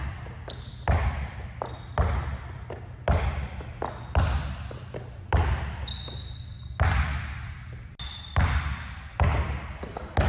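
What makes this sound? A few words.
basketball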